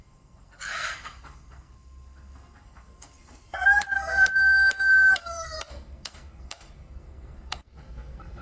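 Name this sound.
rooster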